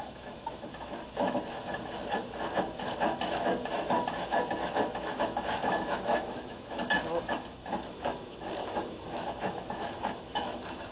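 Hand ratchet wrench clicking in quick runs of short strokes as a bolt on the flail mower is tightened by hand.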